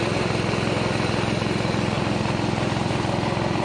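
Rice milling machine running steadily, driven by its small single-cylinder 6.5 hp engine, with an even fast-pulsing engine note and no change in speed while it hulls and polishes paddy into rice.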